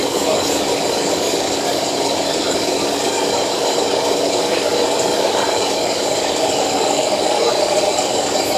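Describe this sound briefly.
Cabin noise inside a moving SMRT Kawasaki C151 metro train: a steady running rumble from wheels and track, with three sharp knocks spread through it.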